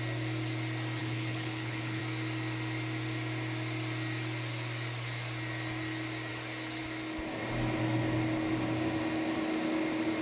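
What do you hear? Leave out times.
Rotary floor buffer screening a finished hardwood floor between coats: a steady electric motor hum with a vacuum running for the dust.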